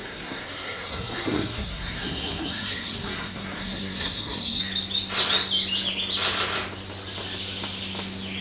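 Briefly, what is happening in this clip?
Small songbirds singing in the background.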